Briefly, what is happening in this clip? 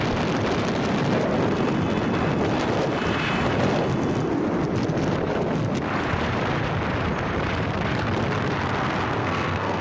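Steady, heavy wind rushing over the microphone of a 70cc motorcycle being ridden along at speed, with the bike's small engine running underneath.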